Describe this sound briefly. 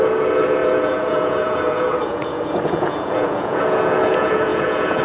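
Whistle of Santa Fe 3751, a 4-8-4 steam locomotive, blowing two long blasts as it approaches.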